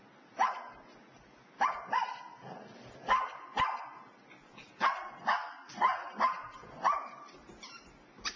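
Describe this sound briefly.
Dogs barking many times in quick runs of short, sharp barks during rough play.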